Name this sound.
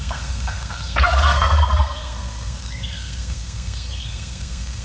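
turkey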